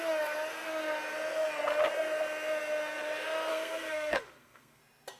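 Handheld immersion blender running steadily in a saucepan of soup, pureeing butter into it. The motor switches off with a click about four seconds in, followed by a few light taps.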